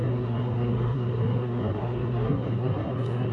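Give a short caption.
A steady low hum at an even level.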